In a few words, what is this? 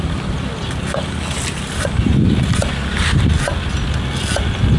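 cleaver chopping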